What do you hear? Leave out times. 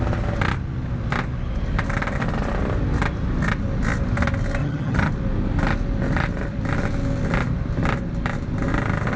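Yamaha RX-King's two-stroke single-cylinder engine running through an aftermarket Packing Power exhaust, its pitch rising and falling with the throttle in slow stop-and-go traffic, with many short sharp crackles.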